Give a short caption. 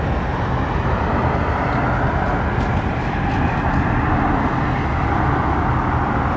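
Freight train of autorack car-carrier wagons rolling past at steady speed.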